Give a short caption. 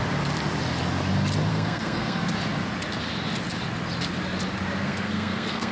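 Road traffic: motor vehicle engines humming steadily, the pitch shifting a little as they go by, with faint scattered ticks over the top.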